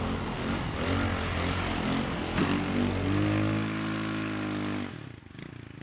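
Go-kart's GY6 150cc single-cylinder scooter engine revving hard under load as the kart drives through mud, held at high revs for a couple of seconds, then dropping suddenly to a fainter run near the end.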